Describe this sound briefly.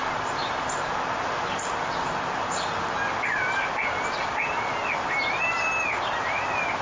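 Steady outdoor background hiss with scattered short high chirps.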